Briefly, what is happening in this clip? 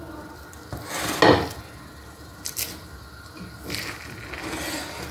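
Wooden spatula scraping and scooping sticky cooked glutinous rice in a pot: a few soft rubbing scrapes.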